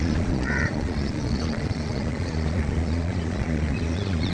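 Steady low background rumble of a busy public space, with two short high-pitched calls, about half a second in and again near the end.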